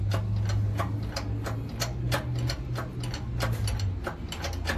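Shop press pushing a new crankshaft into a Kawasaki Brute Force 750 crankcase half: a steady low hum that stops about four seconds in, with a quick run of sharp metallic clicks, about three a second.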